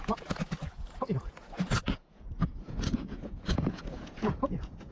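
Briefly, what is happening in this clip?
Water sloshing around a kayak paddle in shallow river water.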